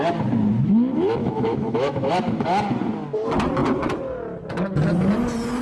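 Car engine revving hard, its pitch sweeping up and down again and again with sharp cracks between the revs, then holding a slowly rising high rev near the end.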